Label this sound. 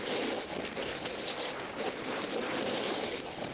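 snowboard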